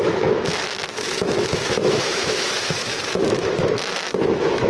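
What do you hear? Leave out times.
Fireworks display: aerial shells bursting in a dense run of bangs and crackling.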